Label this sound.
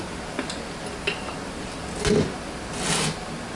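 spoon on bowl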